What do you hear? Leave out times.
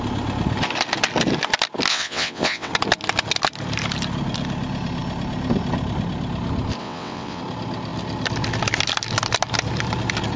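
Car tyre rolling over plastic toy vehicles, crushing them in four bouts of cracking and snapping plastic, over the steady hum of the car's idling engine.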